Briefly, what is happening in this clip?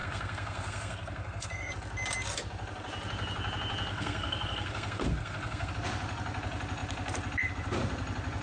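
Maruti Suzuki Baleno's electric power windows running up one after another, driven by an aftermarket automatic window closer after the car is locked with the key fob.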